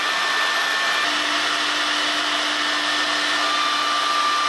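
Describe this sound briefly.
Wood router cutting a wooden dowel that turns between lathe centres on a jig, with its dust-extraction hose drawing air: a loud machine noise with several steady whines.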